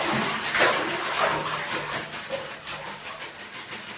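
Ice cubes rattling and a plastic bag crinkling as bags of ice are emptied into a bathtub. The sound is loudest about half a second in and then tapers off.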